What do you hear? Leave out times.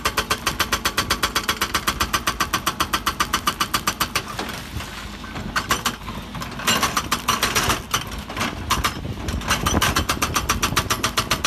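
Hydraulic rock breaker on a Hidromek 140 excavator hammering rock in rapid, even blows over the machine's running engine.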